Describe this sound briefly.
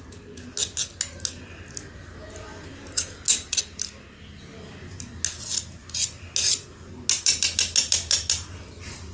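Toothbrush handled around a small bowl and rubbed on skin: scattered sharp clicks and short scrapes.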